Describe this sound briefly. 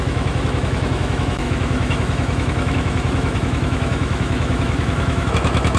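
John Deere 630 two-cylinder tractor engine running steadily as the tractor drives, with a rapid, even exhaust beat.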